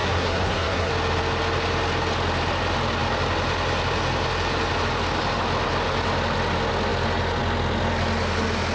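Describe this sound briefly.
Heavy diesel engine of a hydraulic excavator running under load with a steady, unchanging drone.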